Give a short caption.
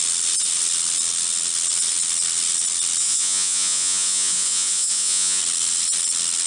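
1.5 kW handheld laser welder running continuously along a seam in steel sheet: a steady high hiss from the torch and weld.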